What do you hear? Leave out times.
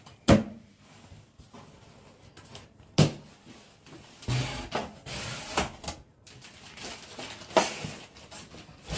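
A cardboard box being unpacked: flaps pulled open and the plastic-wrapped, polystyrene-padded contents handled, giving irregular knocks and bumps and stretches of rustling plastic.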